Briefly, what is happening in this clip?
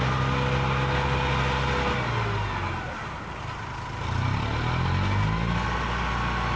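Kubota Super 110A tractor's diesel engine running steadily while pulling a rotary tiller through a muddy field.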